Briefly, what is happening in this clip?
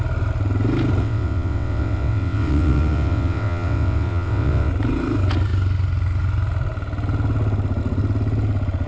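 Honda 400-class sport quad's single-cylinder four-stroke engine running steadily at low revs, left in gear on a downhill so it holds the machine back by engine braking.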